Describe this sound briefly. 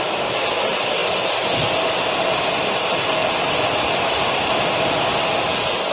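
Dyson V12 Detect Slim cordless vacuum cleaner running steadily over the laptop's cooling fans, a steady rush of air with a thin high-pitched whine.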